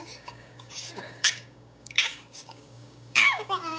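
A baby laughing: a few short breathy bursts, then near the end a loud, drawn-out squeal that dips and rises in pitch.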